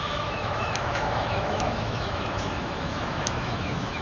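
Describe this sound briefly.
Chickens clucking faintly over a quiet outdoor background, with a few light clicks scattered through.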